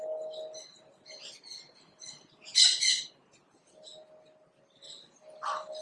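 Small birds chirping in an aviary: scattered short high chirps, with one loud burst of chirps about halfway through and a lower held call near the start and again near the end.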